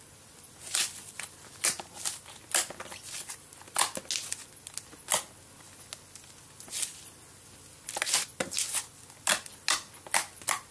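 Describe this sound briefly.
Blue slime being squeezed, folded and pressed by hand, giving irregular wet crackles and sharp pops as air pockets burst.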